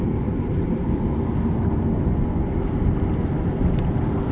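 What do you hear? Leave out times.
A steady, low mechanical drone with a constant hum that does not change throughout.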